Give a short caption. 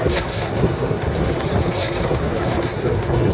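Fishing boat's engine running steadily, with the hiss of sea and wind around the stern.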